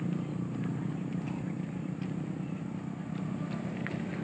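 Komatsu PC78US mini excavator's diesel engine idling steadily, with a few light clicks near the end.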